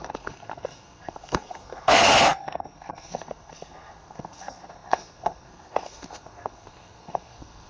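Handling noise picked up by a phone camera mounted on an airsoft rifle: scattered clicks and knocks as the gun is moved. About two seconds in comes one loud, distorted rush lasting under half a second.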